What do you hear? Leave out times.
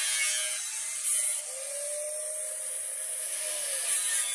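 Handheld grinder grinding into the fibreglass insulating strips that lock the copper windings into a large generator stator's slots. It is switched on and off several times, its motor whine rising and falling each time.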